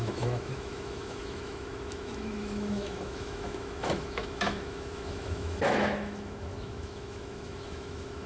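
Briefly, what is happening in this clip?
Hands handling parts in a car's engine bay: a few knocks and clicks.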